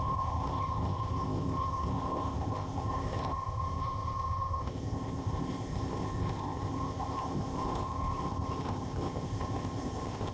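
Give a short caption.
A narrow-gauge steam train on the Ffestiniog Railway running with a steady low rumble.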